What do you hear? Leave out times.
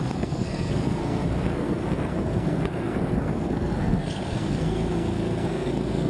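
Go-kart engine running hard, heard from the driver's seat, its pitch falling and rising again several times as the throttle is lifted and reapplied through the corners.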